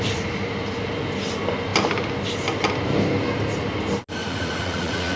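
Spatula stirring and scraping dry maida and besan around a kadhai as they roast in ghee. It makes a steady, rough scrape with scattered ticks against the pan, and cuts out briefly about four seconds in.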